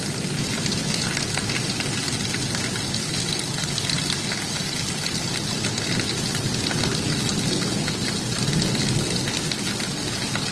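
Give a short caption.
Heavy rain falling steadily on a flooded street and puddles.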